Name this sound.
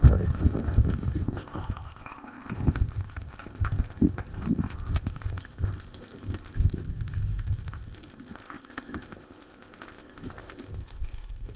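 water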